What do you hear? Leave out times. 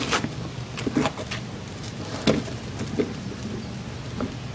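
Manual wheelchair rolling over gritty ground.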